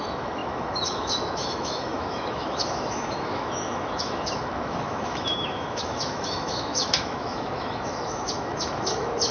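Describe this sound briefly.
Garden songbirds singing and chirping.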